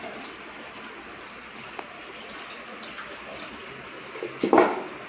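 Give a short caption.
Water trickling steadily through an aquarium top filter as it drains through the sponge and filter media back down into the tank.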